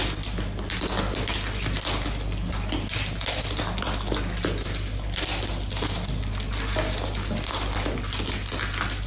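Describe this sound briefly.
Macaws and a cockatoo feeding from a metal seed tray: a steady scatter of small clicks and crackles from beaks cracking seed and pecking at the tray.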